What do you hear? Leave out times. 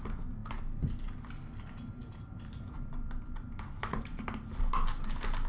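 Cardboard trading-card box and its plastic wrap being handled and opened by hand: light crinkling, scrapes and taps.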